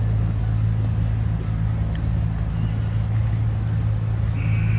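A steady low mechanical hum of a running motor, unchanging throughout, with a brief high tone near the end.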